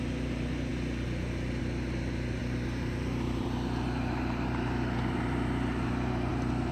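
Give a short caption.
A small engine running steadily at a constant speed.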